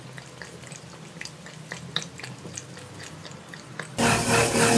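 A cat lapping water from a thin faucet stream: faint, quick, wet licking clicks. About four seconds in, a much louder sound with a steady repeating pattern cuts in suddenly.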